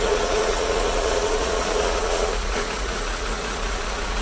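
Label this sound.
marine diesel engine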